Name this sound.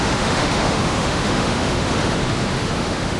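rain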